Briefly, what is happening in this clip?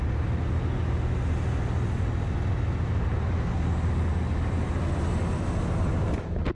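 Cummins ISL inline-six diesel of a 2010 Peterbilt 335 rear-loader garbage truck running steadily at idle.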